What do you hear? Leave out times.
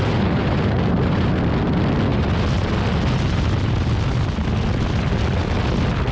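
Heavy wind buffeting on a helmet-mounted camera microphone while riding a Yamaha Tracer 900 GT at road speed, with the motorcycle's engine running underneath.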